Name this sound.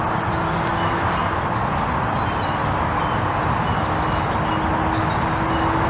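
splash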